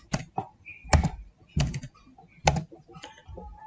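Computer keyboard being typed on: a handful of separate, unevenly spaced keystrokes.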